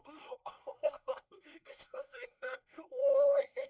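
A man giggling in short, rapid, high-pitched bursts, rising into one longer held squeal a little after two and a half seconds in.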